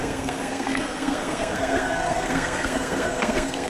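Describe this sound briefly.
Mountain bike rolling over a rough dirt trail, the bike rattling with many small irregular knocks over steady tyre and ride noise.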